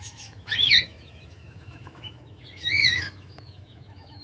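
Aviary birds calling: two short loud calls about two seconds apart, each rising then falling in pitch, then a run of faint high chirps near the end.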